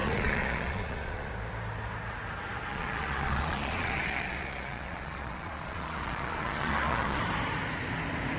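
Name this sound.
traffic, horse hooves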